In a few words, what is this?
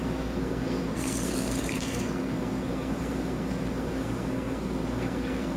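mouth slurp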